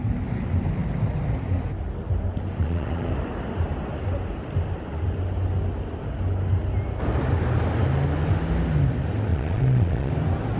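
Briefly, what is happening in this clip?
Beach ambience: waves washing ashore and wind on the microphone, over a low steady drone.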